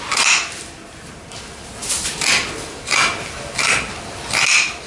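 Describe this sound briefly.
Fabric scissors cutting through the top layer of dress fabric.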